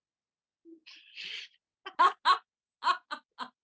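A person laughing in a run of short, quick bursts, about two seconds in, after a brief breathy hiss.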